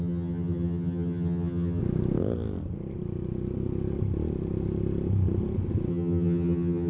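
Motorcycle engine running steadily while riding, with a brief dip in pitch and loudness about two and a half seconds in.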